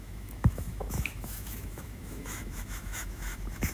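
Stylus tip tapping and stroking on an iPad's glass screen while drawing: faint quick taps, then short scratchy strokes from about halfway in.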